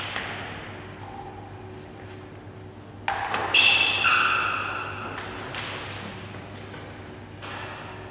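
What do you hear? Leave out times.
Table tennis ball bouncing and being struck with paddles.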